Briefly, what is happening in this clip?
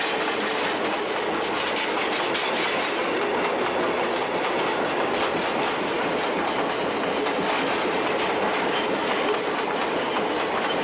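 Long freight train of Chichibu Railway Woki 100 ore hopper wagons rolling past behind a Deki electric locomotive, the wheels clicking steadily over the rail joints.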